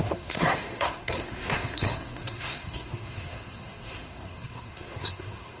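Plastic clicks and knocks of a power plug being handled and pushed into a plug-in wattmeter socket, bunched in the first two seconds, with a short high beep about two seconds in.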